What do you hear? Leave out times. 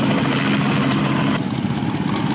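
Motor engines running steadily amid a crowd's voices. The sound shifts abruptly several times as the scene changes.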